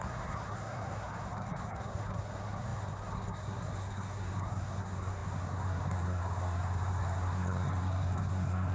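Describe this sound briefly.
A distant engine passing by.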